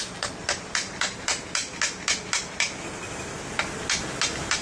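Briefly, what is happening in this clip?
Hammer striking a chisel into a log.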